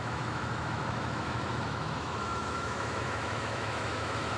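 Heavy diesel engine idling steadily, with a thin steady whine joining in about halfway.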